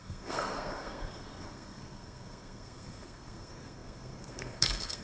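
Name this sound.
ambience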